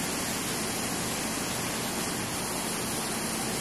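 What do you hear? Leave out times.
Battery-recycling production line machinery running, heard as a loud, steady, even rushing noise with a faint low hum underneath.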